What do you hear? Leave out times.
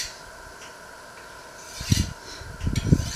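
Scattered clinks and knocks of dishes and utensils being handled.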